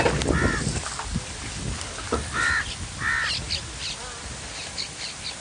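Birds calling outdoors: short arched calls, crow-like caws, come singly or in pairs with pauses between them, and fainter high chirps fall near the middle. A low rumble runs underneath.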